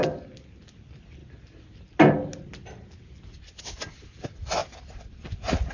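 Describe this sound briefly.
Handling noise of concrete blocks and a shovel on burnt ground: scattered clinks, knocks and scrapes.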